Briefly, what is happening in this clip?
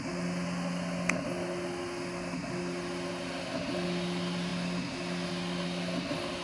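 Prusa 3D printer printing.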